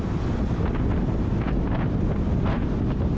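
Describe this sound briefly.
Wind buffeting the camera microphone on a moving Honda CB400SF Super Four, with the bike's inline-four engine running underneath.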